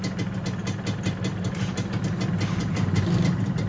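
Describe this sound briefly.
Suzuki RGV 120 two-stroke single-cylinder engine idling steadily.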